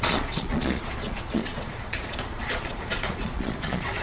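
Light clicks and scrapes of a camera video wire being hooked onto a metal coat-hanger fish and worked through a rubber grommet, with one sharp click at the very start and scattered small clicks after it.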